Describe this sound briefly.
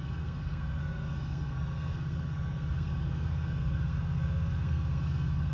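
Low steady rumble slowly growing louder as a train approaches.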